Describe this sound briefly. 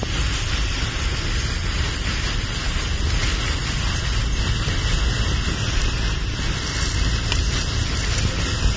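Stack of four large snake tablets (black snake fireworks) burning with a steady sizzling hiss as the ash snake grows.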